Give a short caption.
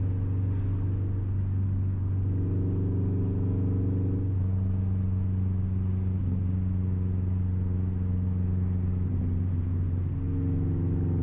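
2004 Subaru WRX STI's rebuilt 2.5-litre turbocharged flat-four, through a loud Crawford Gymkhana cat-back exhaust, running at a steady cruise with a continuous low drone.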